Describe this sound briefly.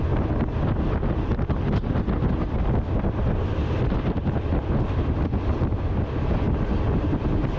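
Passenger train running with the carriage window open: a steady rumble of wheels and rushing air.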